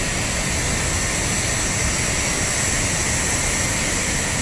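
Steady, even outdoor hiss, strongest in the high range, with no distinct events.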